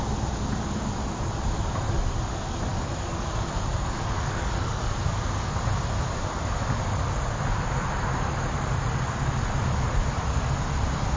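Steady outdoor noise: a low rumble under an even hiss, with no distinct events.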